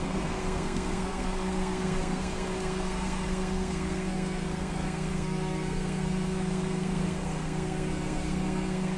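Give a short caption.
Cabin sound of a SVARZ-MAZ-6275 trolleybus under way: a steady electrical hum with several held tones over a low rolling rumble.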